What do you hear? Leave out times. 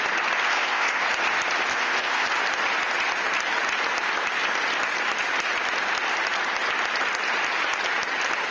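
Theatre audience applauding steadily: a dense, even clapping that holds at one level.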